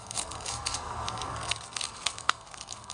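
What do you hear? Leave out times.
Broken glass crunching and clinking under bare feet, in many small scattered clicks, over a soft hiss that swells and fades a few times.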